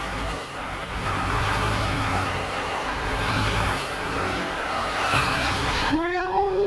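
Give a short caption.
Motorcycle riding through slow, heavy traffic, with steady engine and road noise. Three long, steady pitched tones stand out.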